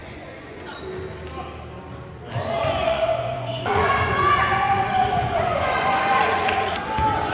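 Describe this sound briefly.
Pickup basketball in a gym hall: a ball dribbled on the hardwood court and short shoe squeaks, with players' voices echoing around the hall.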